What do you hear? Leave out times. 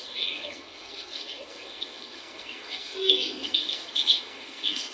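Small birds chirping in short, repeated bursts of high notes.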